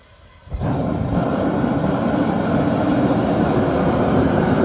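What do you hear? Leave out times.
Propane burner of a scrap-copper melting furnace.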